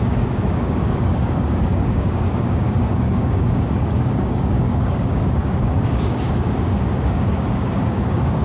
Soundscapes > Nature
outdoor ambiance recording from a small town balcony with wind and distand bird sounds. Recorded with an iphone11 microphone.
ambiance, nature